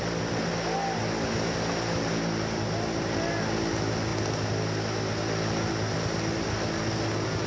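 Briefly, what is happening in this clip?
Sustained automatic machine-gun fire, shots coming too fast to count.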